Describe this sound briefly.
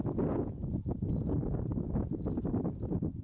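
Wind buffeting the microphone in loud, uneven gusts, a heavy low rumble that drops away briefly a few times.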